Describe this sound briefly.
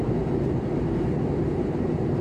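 Steady, low cabin noise of a jet airliner in flight: engine and airflow noise heard inside the cabin.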